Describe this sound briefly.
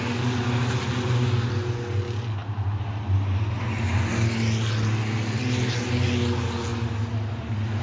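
A field of short-track stock cars running laps together, their engines droning steadily. Cars repeatedly pass close by, the sound swelling and fading with each pass.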